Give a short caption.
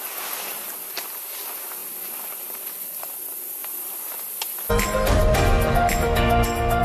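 Camouflage fabric ground blind rustling and flapping as it is set up.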